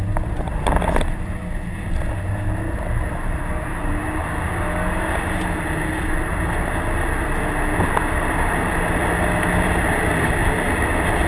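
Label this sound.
car engine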